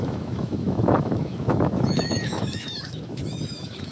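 Footsteps at a walking pace on a concrete walkway, about two a second. From about halfway through, a high, wavering chirping call sounds twice.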